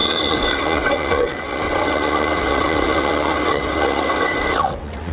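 Gemilai electric coffee bean grinder running steadily with a high whine as it grinds coffee beans into a portafilter. It cuts off about five seconds in.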